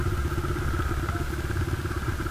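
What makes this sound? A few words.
dirt bike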